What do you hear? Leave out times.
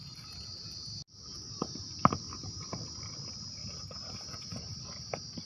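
Steady high-pitched chorus of insects with occasional small clicks.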